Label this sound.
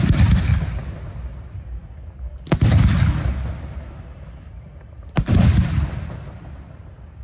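fireworks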